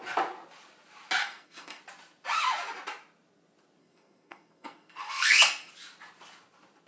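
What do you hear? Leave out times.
Hollow 3D-printed PLA wing segments being handled and pushed together: irregular plastic clacks, knocks and scraping.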